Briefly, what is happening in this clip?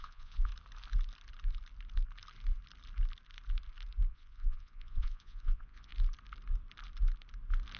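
Footsteps walking over a snow-covered sidewalk.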